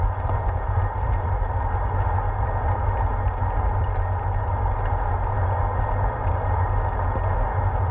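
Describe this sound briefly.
Steady low rumble of a bicycle ride on a paved path, wind and road vibration picked up by a handlebar-mounted GoPro camera, with a few faint ticks.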